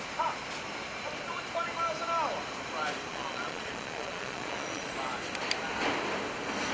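City street noise: a steady rush of traffic, with short bits of people's voices over it. The noise grows louder over the last couple of seconds.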